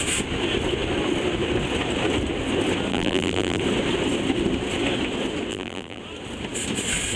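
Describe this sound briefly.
Steam locomotive under way, heard from inside its cab.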